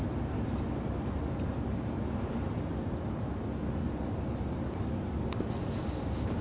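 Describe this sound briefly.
Steady drone of an express coach cruising at highway speed, heard inside the passenger cabin: engine and tyre-on-road noise.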